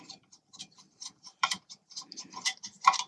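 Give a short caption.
Irregular light clicks and ticks of a hand Torx T25 screwdriver backing out the screws of the cover plate over a trailer wiring socket, with the plate and screws being handled.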